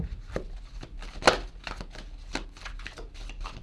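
Tarot cards being shuffled by hand: a run of irregular card clicks and flicks, with a sharper snap about one and a half seconds in and a low thump at the very start.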